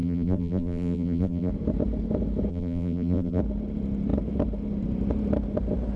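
Motorcycle engine running at a steady pitch over a low rumble, with scattered light clicks.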